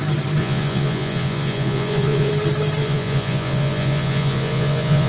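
LG E10B8ND5 washing machine draining and spinning at low speed: a steady hum with a faint whine that slowly rises in pitch from about one and a half seconds in as the drum gathers speed.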